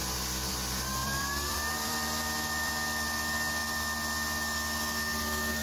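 Nespresso Vertuo coffee machine running as it brews into a mug: a steady mechanical whir that rises in pitch about one and a half seconds in and then holds.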